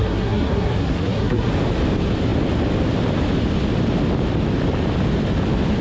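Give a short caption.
Steady low rush of a Cessna 172 in flight on approach to landing: engine and propeller noise mixed with heavy wind buffeting on an outside-mounted microphone. It stays level throughout, with no change in engine note.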